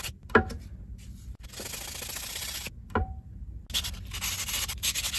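Wet sandpaper rubbed by hand over a resin 3D-printed part, a scratchy hiss of quick back-and-forth strokes in two spells with a pause in the middle. Two short knocks, one near the start and one about three seconds in.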